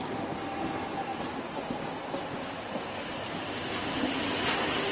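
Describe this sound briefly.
Railway passenger carriages rolling past.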